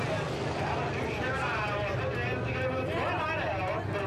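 Sport modified race cars' engines droning steadily around a dirt oval, with people's voices talking over the engine noise from about one and a half seconds in.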